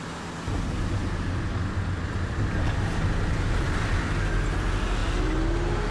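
Car driving along a street: steady engine and road noise with a strong low rumble, louder from about half a second in until shortly before the end.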